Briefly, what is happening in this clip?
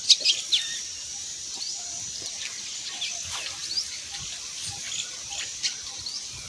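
Birds chirping and calling, many short high chirps and whistles scattered through, over a faint steady high-pitched hiss.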